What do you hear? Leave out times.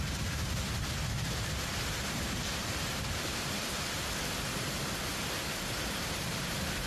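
Torrential rain hissing steadily in a heavy downpour.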